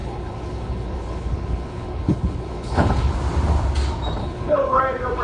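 Inside a BART C1 rapid-transit car: a low rumble as the train runs slowly, a sharp click about two seconds in, then two short hissing bursts. A public-address voice starts near the end.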